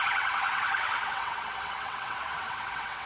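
Emergency vehicle siren warbling rapidly up and down, loudest at first and slowly fading.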